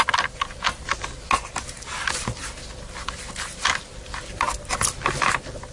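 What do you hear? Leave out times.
Irregular metallic clicks and rattles of the saw chain and guide bar of an Alpina A 305 chainsaw being handled and fitted.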